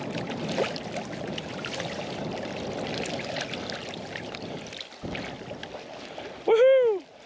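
Shallow saltwater sloshing and splashing around a hunter wading to retrieve a downed duck. About six and a half seconds in, one short, loud pitched cry rises and falls in pitch.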